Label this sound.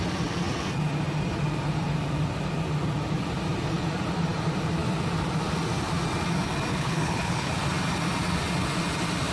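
jet engine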